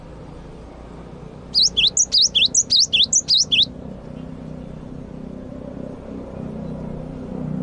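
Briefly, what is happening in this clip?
Cinereous tit (gelatik batu) singing.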